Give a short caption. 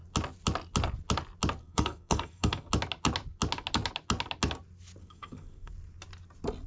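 Claw hammer striking nails into wooden boards.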